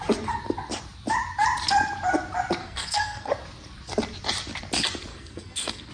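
Newborn XL American Bully puppy nursing from a baby bottle: wet sucking and smacking clicks several times a second, with high squeaky whimpers about a second in and again near the end.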